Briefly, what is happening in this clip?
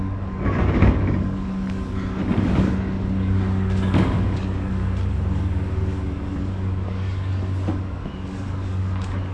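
A vehicle engine idling with a steady low hum, with a few short louder noises over it.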